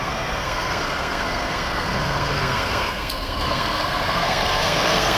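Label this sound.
truck engine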